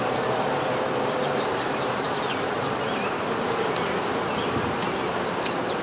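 Honeybee colony buzzing in a steady low hum over the exposed frames of an opened Langstroth hive.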